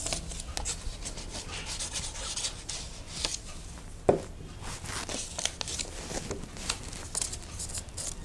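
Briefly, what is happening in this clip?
Folded paper being handled and pressed together by hand, faint irregular rustling and crinkling.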